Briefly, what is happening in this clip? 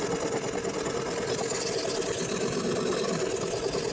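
Coarse 63/50-grit stone on a guided-rod sharpener stroked rapidly back and forth along the steel edge of a convex-ground knife, a steady rhythmic scraping of abrasive on steel. This is the edge bevel being re-profiled.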